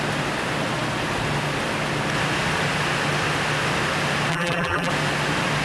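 Steady, loud rushing noise with a low hum underneath.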